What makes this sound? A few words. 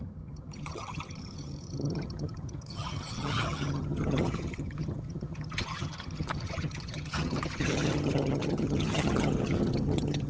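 wind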